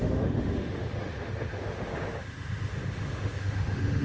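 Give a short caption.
Diesel locomotive BNSF 4246 approaching at the head of a freight train.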